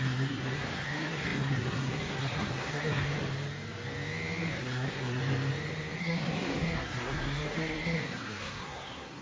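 Numatic Henry cylinder vacuum cleaner running with a full-sized Airobrush turbo brush on a rug, its motor pitch wavering up and down. Near the end the motor winds down with a falling whine.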